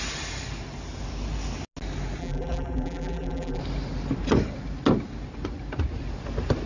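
Scania truck cab door latch being pulled open by its handle and the door swinging open: two sharp clunks about half a second apart, followed by a few lighter clicks.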